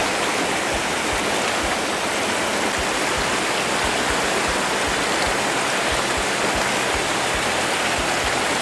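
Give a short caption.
Fast-flowing river rushing over rocks and riffles: a steady, loud, even wash of water.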